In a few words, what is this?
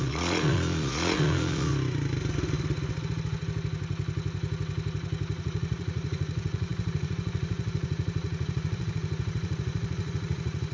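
ATV engine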